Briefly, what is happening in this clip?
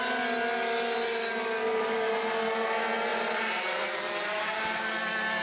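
Several racing pocket bike (minibike) engines running hard at high revs all together. Their pitches rise and fall separately as the bikes accelerate out of corners and back off into them.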